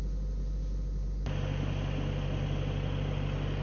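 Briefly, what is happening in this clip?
Freightliner semi truck's diesel engine idling steadily, heard from inside the cab.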